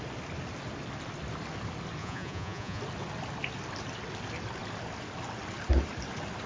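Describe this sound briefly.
Floodwater flowing across a street, a steady rushing hiss.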